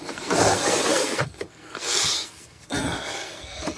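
Rustling and handling noises as a person shifts about in bed holding the phone, with a brief hissing slide about two seconds in.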